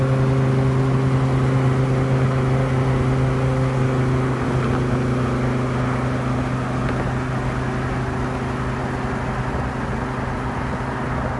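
Supercharged 8.0-litre V10 of a Gen2 Dodge Viper GTS cruising at low, steady engine speed: a loud, even drone that holds one pitch, softens a little about four and a half seconds in and fades slowly as the car pulls ahead.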